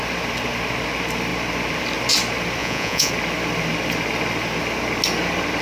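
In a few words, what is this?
eating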